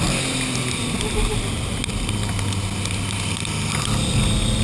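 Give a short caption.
Triumph Street Triple R's three-cylinder engine running at a steady cruise, heard from the bike itself along with wind and wet-road tyre hiss and a few sharp clicks.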